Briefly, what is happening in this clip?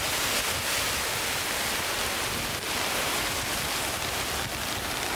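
Swollen, muddy river in flood after heavy rain, rushing steadily over riffles in a continuous wash of turbulent water. Wind buffets the microphone with a gusty low rumble.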